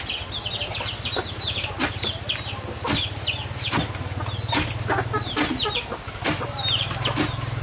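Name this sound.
mortar and pestle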